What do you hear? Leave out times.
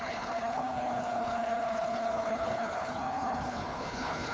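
Brushless motors and propellers of a 260-size FPV racing quadcopter whining in flight, heard from a camera on the frame.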